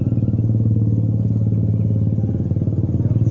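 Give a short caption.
A motor running steadily close by: a loud, low, even hum with a fast regular pulse.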